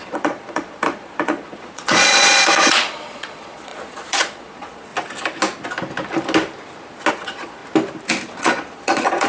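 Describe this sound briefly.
Scattered clicks, taps and knocks of an HP G71 laptop's plastic case parts and cables being handled and pulled apart.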